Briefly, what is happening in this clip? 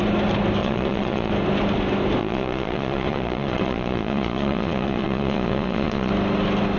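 Goggomobil's small two-stroke twin engine running steadily as the car drives along, heard from inside the car together with road noise.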